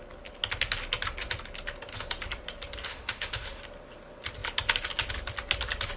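Typing on a computer keyboard: a quick run of keystrokes with a short pause a little past the middle, then fast typing again.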